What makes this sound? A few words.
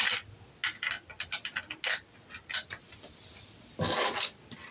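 Lego bricks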